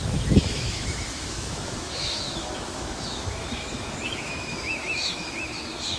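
Outdoor field ambience of birds calling: short sharp chirps repeated throughout and a thin wavering trill in the middle. Under them, a low wind rumble on the microphone that gusts about half a second in.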